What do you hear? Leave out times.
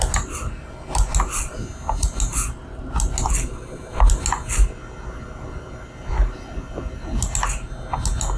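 Computer mouse button clicking repeatedly, irregular single clicks and quick runs of two or three, sometimes clicked too fast for the remote-control app to register.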